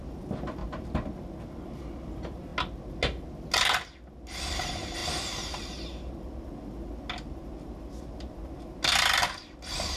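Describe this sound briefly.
Cordless drill-driver undoing the bolts that hold an outboard's lower cowling.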